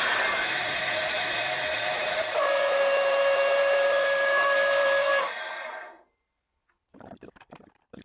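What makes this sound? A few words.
wood lathe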